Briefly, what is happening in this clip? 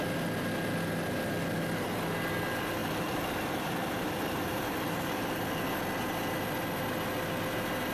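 Tour helicopter in flight: a steady, loud mix of rotor and turbine engine noise with constant whining tones running through it.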